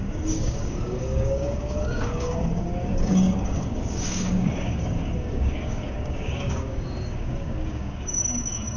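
Bolloré Bluebus 12-metre battery-electric bus on the move: the electric traction motor's whine rises in pitch as it picks up speed, then falls as the bus slows near the end, over steady road and tyre noise.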